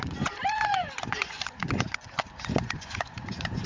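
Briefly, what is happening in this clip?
Rapid, irregular sharp clicks and knocks over a low rumble.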